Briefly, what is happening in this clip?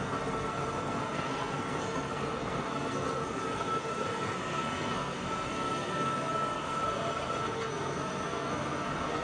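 Spinner TD 42 Triplex CNC turning centre running, its drives giving a steady mechanical hum with a whine.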